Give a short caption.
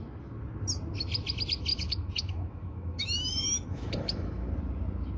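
European goldfinch calls.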